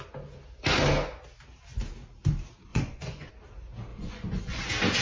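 A single loud bang about half a second in, then a few lighter knocks, with a rushing noise building near the end.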